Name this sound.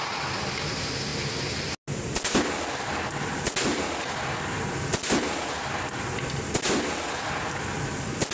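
gunshot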